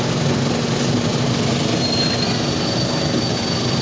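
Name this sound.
crowd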